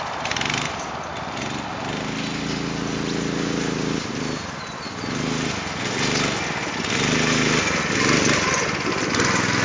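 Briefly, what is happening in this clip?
Small 9 hp engine of an off-road go-kart, revving up and down as the kart drives around.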